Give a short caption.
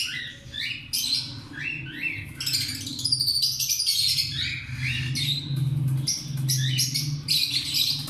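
A baby parrot giving rapid, repeated squawking begging calls as it is spoon-fed, the hungry chick's call for food during hand-feeding.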